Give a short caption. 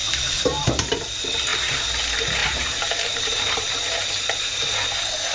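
Kitchen tap running into a stainless-steel sink, water splashing over shrimp as they are rinsed and stirred by hand in a colander.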